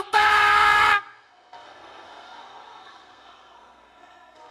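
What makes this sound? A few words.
man shouting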